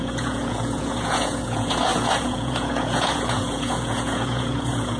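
Hand kneading soft, wet tamale masa in a plastic bowl: a few faint squishing sounds over a steady low hum.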